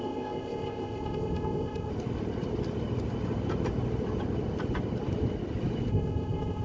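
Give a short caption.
Ride-on miniature train rumbling steadily along its track, with a faint high steady whine.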